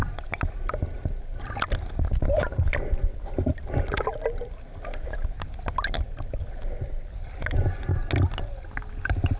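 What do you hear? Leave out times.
Underwater sound heard through a GoPro's sealed waterproof housing. Muffled water movement and sloshing make a low rumble, with frequent sharp, irregular clicks and crackles.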